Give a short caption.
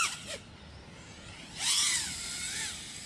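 FPV quadcopter's FPVCycle Imperial 25mm brushless motors and props whining in four throttle punches, each a rise and fall in pitch, as the quad flips and catches itself low over the ground.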